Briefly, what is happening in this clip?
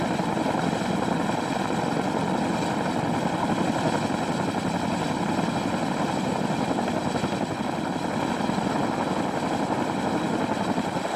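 CH-47D Chinook's tandem rotors and twin turboshaft engines running, heard from a mount on top of the fuselage.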